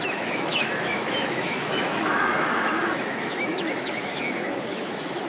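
Outdoor ambience of birds calling over a steady background hiss. There are short, sharp rising chirps, a buzzy call that repeats every couple of seconds, and faint low cooing about halfway through.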